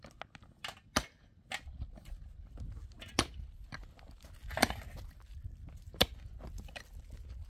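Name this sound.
pickaxe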